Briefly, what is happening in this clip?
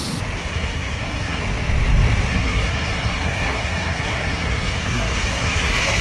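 Heavy storm surf crashing against rocky sea cliffs.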